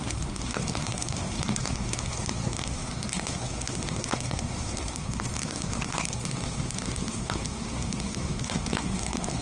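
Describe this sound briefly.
Wood fire crackling in a fireplace.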